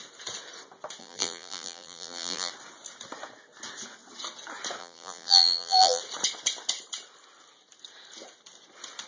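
Basset hound's claws clicking and tapping on a tile floor as it moves about, with a short whine about five seconds in.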